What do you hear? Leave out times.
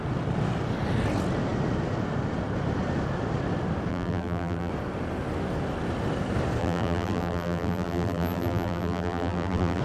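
Steady engine and road noise of a vehicle being driven along a road at a constant pace.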